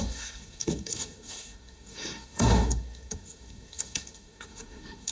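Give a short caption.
Hand tools working a wooden hammer handle and its wedge.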